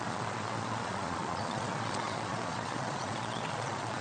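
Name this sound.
outdoor ambience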